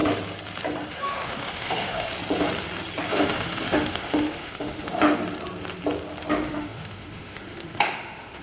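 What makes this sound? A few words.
cooking pan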